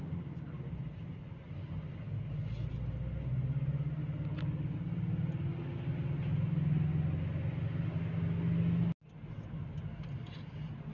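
Inside a moving car's cabin: a steady low rumble of engine and road noise. It cuts out for an instant about eight and a half seconds in and then carries on.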